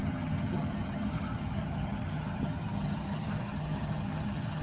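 Steady rumble of idling vehicle engines, with a low hum that fades out about halfway through.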